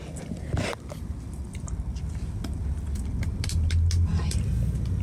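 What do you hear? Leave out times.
Kittens playing on a wooden floor close to the phone.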